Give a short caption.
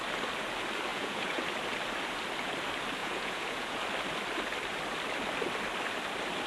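Steady, even rushing noise that holds level throughout, with no distinct calls or knocks standing out.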